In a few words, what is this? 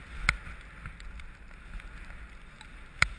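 skis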